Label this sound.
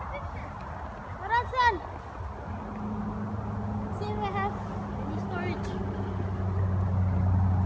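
traffic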